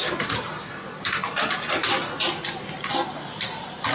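Computer keyboard being typed on: an irregular run of about a dozen sharp key clicks starting about a second in.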